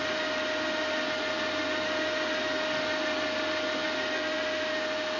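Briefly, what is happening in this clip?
Hynade MTS155 FX flux-core welder's wire-feed motor running steadily with the gun trigger held, pushing wire through the gun: a steady whine.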